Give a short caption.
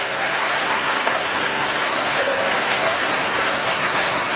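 Floodwater gushing up through a street manhole, a steady rushing splash.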